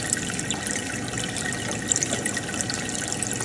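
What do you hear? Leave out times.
Aquarium water bubbling and trickling steadily, with many small bubble pops, from the air stream rising through the tank.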